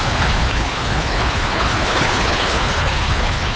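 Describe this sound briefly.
Wind buffeting the microphone, a steady low rumble, over ocean surf breaking and washing up a sandy beach.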